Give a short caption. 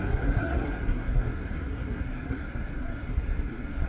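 Yamaha sport bike's engine pulling hard and rising in pitch.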